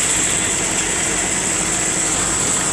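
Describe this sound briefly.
Massey Ferguson 3065 tractor's diesel engine running steadily as the tractor drives through the field, heard from the driver's seat.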